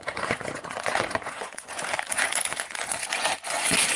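Cardboard Lego box being opened and emptied, the plastic bags of bricks inside crinkling continuously as they are handled and slide out. The loudest moment is a sharp crinkling thump about four seconds in as the bags tumble from the box.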